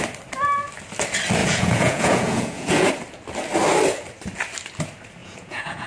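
Packing tape and cardboard on a shipping box being torn by hand, a series of short ripping sounds with pauses between them.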